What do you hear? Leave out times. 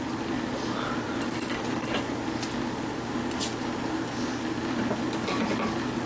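Stainless steel dog food bowl clanking in a dog's mouth as she carries it about.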